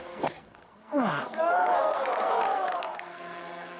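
A golf driver strikes a ball off the tee with one sharp crack about half a second in. A crowd of onlookers follows with a long drawn-out 'whoa' of many overlapping voices, rising and falling.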